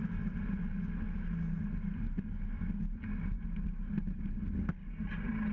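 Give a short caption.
Valtra N101 tractor's diesel engine running steadily under way while plowing snow.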